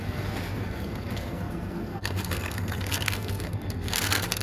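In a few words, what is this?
plastic packaging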